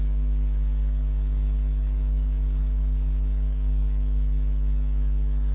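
Steady electrical mains hum: a loud, unchanging low drone with a stack of evenly spaced higher overtones.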